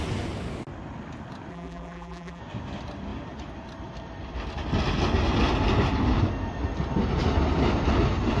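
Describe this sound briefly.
Modern Škoda low-floor city trams passing on street track in turn, their steel wheels rumbling along the rails with street traffic around.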